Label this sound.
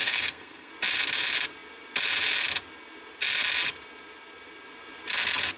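welder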